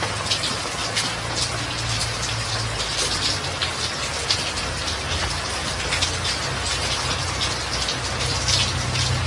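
Steady rain falling on a wet, puddled walkway: an even hiss dotted with many separate drop ticks, over a faint, steady low rumble.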